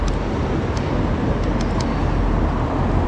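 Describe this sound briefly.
Street ambience heard from a moving bicycle: a steady low wind rumble on the microphone over road traffic going by, with a few light clicks.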